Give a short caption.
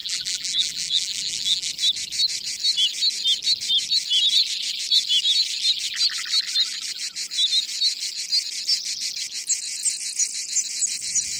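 Insects chirping in a dense, fast, even pulsing chorus, with small birds calling in short chirps throughout.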